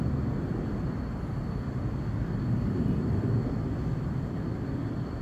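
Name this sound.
ambient rumble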